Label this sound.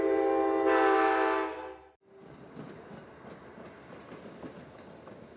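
train horn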